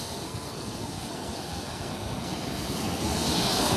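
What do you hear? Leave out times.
Ocean surf breaking and washing up a sandy beach, with wind buffeting the microphone.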